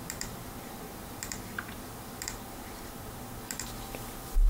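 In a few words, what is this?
clicks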